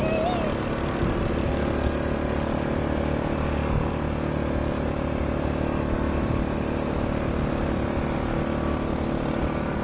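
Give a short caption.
ATV (quad bike) engine running steadily under way, with an even drone that holds at one pitch throughout.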